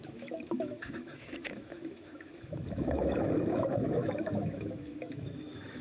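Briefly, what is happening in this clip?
Scuba diver's regulator breathing underwater.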